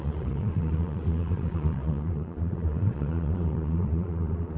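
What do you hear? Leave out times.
Car cabin ambience while driving: a steady low rumble of engine and road noise heard from inside the car.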